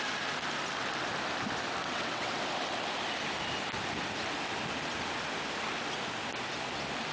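Steady rain falling on floodwater, an even hiss with three sharp ticks spread through it.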